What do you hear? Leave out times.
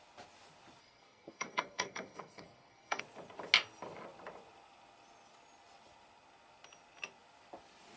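A run of sharp metallic clicks and knocks.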